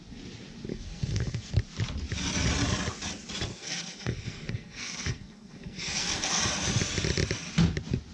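Handling noise from a handheld camera moving through a small tatami room: low rumbles and uneven knocks, with a sharp knock about one and a half seconds in and another near the end. There are two scraping hisses of a second or two each, starting about one and a half and five and a half seconds in.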